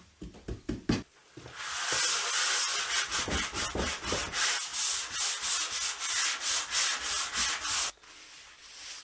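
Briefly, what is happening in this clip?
Rhythmic rubbing strokes on wood.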